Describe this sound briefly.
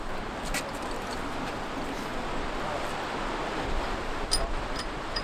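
Steady rushing of the River Dee's rapids beneath the bridge, mixed with wind buffeting the microphone and faint murmured voices.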